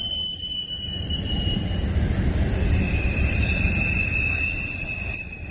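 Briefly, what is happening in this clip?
Freight train rolling past: a steady rumble of steel wheels on rail.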